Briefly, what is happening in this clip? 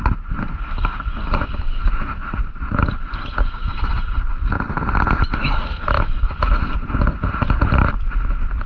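Spinning fishing reel being cranked, under a rough, rumbling wind and handling noise on the body-worn camera's microphone, with a steady high hum and frequent small clicks and knocks.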